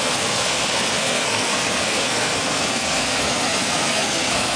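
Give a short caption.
Creek water pouring over a small dam's spillway into a foaming plunge pool: a steady, unbroken rush of falling water.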